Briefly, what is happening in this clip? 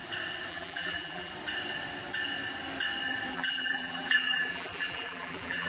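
Amtrak ACS-64 electric locomotive pulling into a station and passing close.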